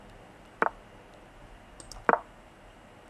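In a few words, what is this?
click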